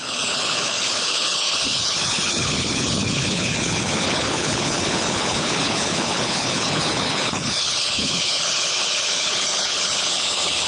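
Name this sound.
angle grinder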